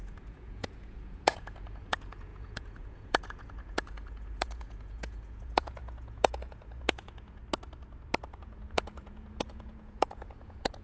echo sounding traffic circle, to find the best reverb.
(SD702, DPA4060)
Maribor, Slovenia, 28 May 2012, ~11:00